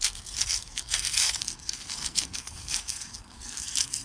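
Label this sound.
aluminium foil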